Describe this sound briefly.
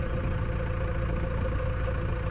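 Diesel engines of JCB 3DX backhoe loaders idling steadily, a constant low rumble with a steady whine on top.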